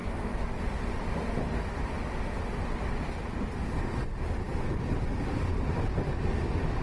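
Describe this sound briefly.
Jan Shatabdi Express passenger train running along the line, heard aboard.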